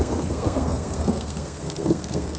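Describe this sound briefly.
Thunder rolling over steady heavy rain and hail, following a lightning flash.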